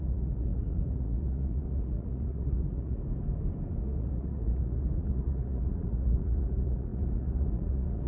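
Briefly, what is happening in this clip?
Steady low rumble of wind buffeting the microphone, with open outdoor waterside ambience.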